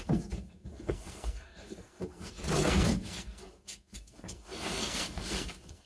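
A camper couch's wooden base being pulled out into a bed: wood sliding and knocking, with a heavy thump about three seconds in as the cushions are laid flat, then softer rustling of the cushion fabric.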